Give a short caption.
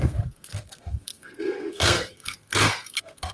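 Durian husk being pried apart by hand along its seam, the fibrous rind cracking and tearing in a string of short, irregular crackles and snaps.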